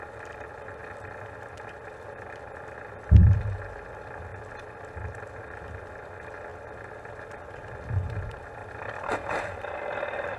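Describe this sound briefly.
Muffled sound picked up by a camera held underwater.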